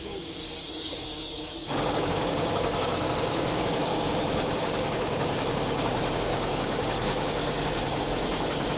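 Steady machine noise, a hiss over a hum, that cuts in abruptly about two seconds in; before that only quieter background hiss.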